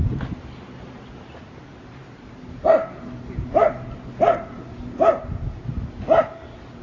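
A dog barking: a run of about seven short barks at uneven intervals, starting about two and a half seconds in after a pause.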